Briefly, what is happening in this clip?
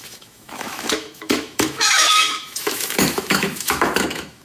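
Knocks, scrapes and clinks of a cowboy boot and its leather midsole being handled and set on a metal shoe last.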